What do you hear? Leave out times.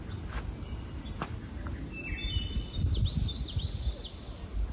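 Birds chirping and calling in short, scattered notes over a steady outdoor background.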